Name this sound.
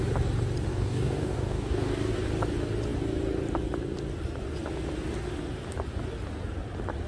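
vehicle engine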